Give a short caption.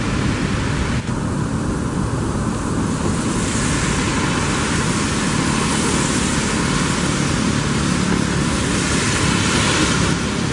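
Jet engines of a departing Boeing 777F, its GE90s giving a loud, steady rumble as it climbs away.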